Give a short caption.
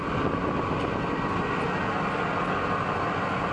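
Industrial hydro extractor (centrifugal laundry spin dryer) with its stainless-steel basket spinning, a steady mechanical whirr with no change in pitch or level.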